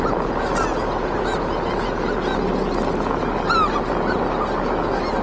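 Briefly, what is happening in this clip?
A large flock of Canada geese honking, many overlapping calls at once.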